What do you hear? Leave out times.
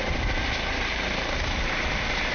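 Airbus EC135 (H135) rescue helicopter lifting off and climbing away: steady turbine and rotor noise.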